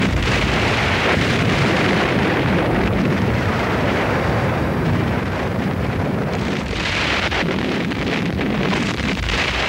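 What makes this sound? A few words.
explosions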